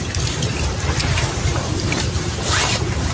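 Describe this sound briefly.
A small fish being lifted out of the water on a fishing line and grabbed by hand: scattered rustles, drips and light clicks of the tackle and handling.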